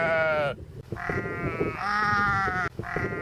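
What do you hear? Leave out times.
Sheep bleating over and over.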